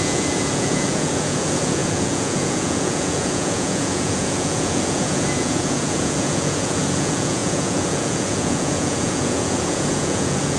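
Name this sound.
factory machinery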